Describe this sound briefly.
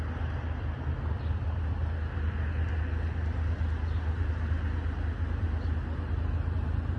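Approaching CSX freight train led by GE diesel locomotives: a low rumble that grows steadily louder.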